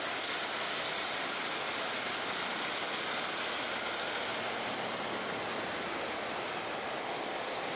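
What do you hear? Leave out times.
Steady rushing outdoor background noise, even and unbroken, with no distinct tones or wheel clicks standing out.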